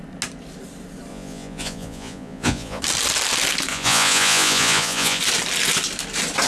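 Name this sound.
card pack wrapper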